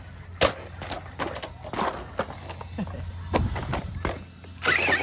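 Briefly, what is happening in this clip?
Traxxas Revo 2.0 RC monster truck running on pavement, with several sharp knocks and clatter from the truck.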